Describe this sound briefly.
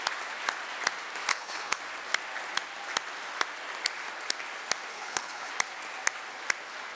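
Audience applauding.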